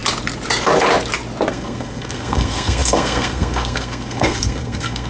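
A few faint scattered clicks and light knocks over quiet room noise.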